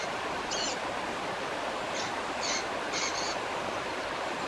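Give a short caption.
A waterfall rushes steadily.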